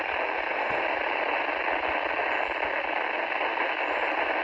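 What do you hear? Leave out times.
Eton American Red Cross weather radio's speaker hissing with steady static.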